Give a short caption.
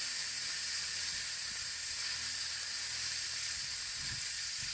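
Steam boiler's safety (pop-off) valve blowing off in a steady hiss, only partly open and holding the boiler a little under 90 psi.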